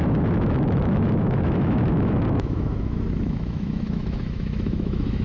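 Ka-52 attack helicopter in flight. First comes the loud, dense, steady noise of its turbines and coaxial rotors inside the cockpit. After an abrupt cut about two and a half seconds in, a helicopter is heard from the ground flying past, quieter and thinner, with a rhythmic rotor beat.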